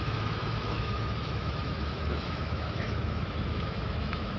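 Steady low rumbling drone of running machinery, with a thin steady whine above it.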